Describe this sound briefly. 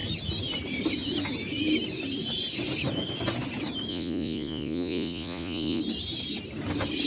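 A flock of domestic pigeons cooing continuously in their loft, with steady high-pitched chirping above the cooing.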